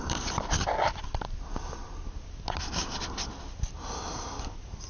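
Scattered faint clicks and scratchy rubbing from a hand-held camera being handled close to its microphone, bunched in the first second and a half and again around three seconds in.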